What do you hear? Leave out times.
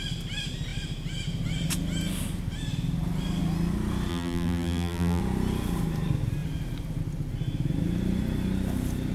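A passing vehicle engine.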